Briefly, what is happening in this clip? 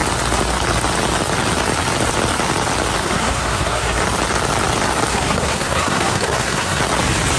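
Heavy rain falling steadily on a flooded road.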